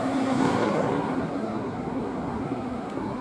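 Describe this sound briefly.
Diesel engines of road-paving machines, a tandem asphalt roller and an asphalt paver, running with a steady drone. Motorbikes pass by now and then.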